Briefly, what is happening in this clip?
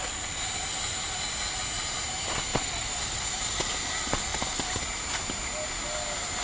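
Radio-controlled scale model of a US M16 half-track driving, its sound unit playing engine noise over the steady whine of its electric drive, with a few sharp clicks.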